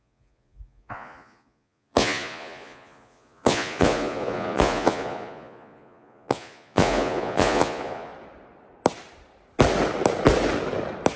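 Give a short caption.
DC consumer firework cake firing its shots.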